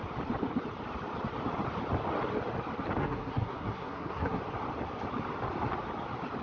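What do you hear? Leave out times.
Indian Railways electric locomotive of the Chitrakoot Express sounding its horn.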